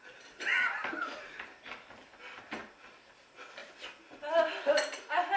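Chopsticks clicking and clinking against bowls as several people eat noodles, with voices breaking in about half a second in and again near the end.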